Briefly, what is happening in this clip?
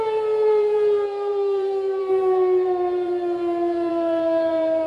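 Federal Signal 2001-SRNB outdoor warning siren sounding the attack signal.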